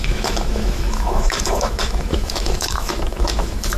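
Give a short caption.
Biting and chewing frozen ice coated in matcha powder: a long run of irregular crunches and crackles as the ice breaks between the teeth.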